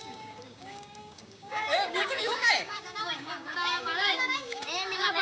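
Children's voices chattering and calling out while they play, quieter at first and then louder and busier from about one and a half seconds in.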